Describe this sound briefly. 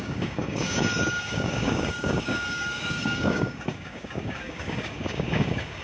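Alco WDM-3D diesel locomotive running while shunting, with its 16-cylinder engine working and irregular clanks and knocks of wheels over rail joints and points.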